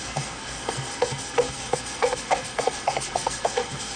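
Cloth rubbing over the glossy black painted finish of a Singer 221 Featherweight sewing machine, wiping off cleaning wax: a quick, irregular run of about fifteen short rubbing strokes.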